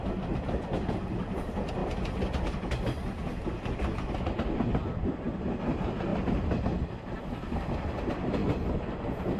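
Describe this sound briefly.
Moka Railway passenger coach running along the track behind steam locomotive C11 325, heard from inside at the window.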